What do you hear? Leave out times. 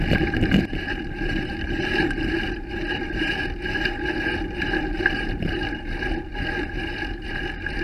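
Riding noise picked up by a camera mounted on a moving bicycle: a steady rumble of road and wind with frequent small rattles and knocks from the mount.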